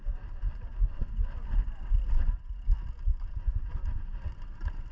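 Mountain bike rolling over rough ground, with many small rattles and knocks, and heavy wind rumble on the microphone.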